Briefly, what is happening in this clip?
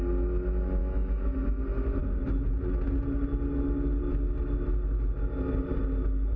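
Mitsubishi Lancer Evolution X race car's turbocharged four-cylinder engine, heard from inside the cockpit at racing speed, its pitch climbing repeatedly through the gears and dropping at each shift or lift, over a heavy drone of wind and road noise.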